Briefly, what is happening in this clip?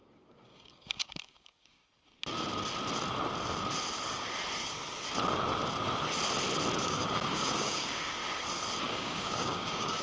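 Snowboard sliding and scraping over packed snow, with wind blowing across a mounted action camera's microphone.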